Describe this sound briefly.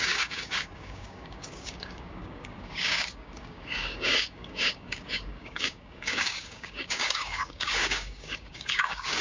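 Flaky freezer frost crunching as it is bitten and chewed, with some scraping: a long irregular run of crisp crunches.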